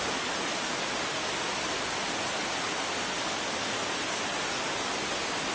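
Steady rush of a waterfall, an even hiss of falling water with no change throughout.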